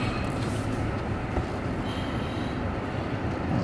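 Car running, heard from inside the cabin as a steady low rumble while the car backs slowly out of a parking space.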